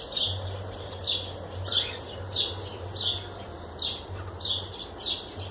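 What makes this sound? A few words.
bird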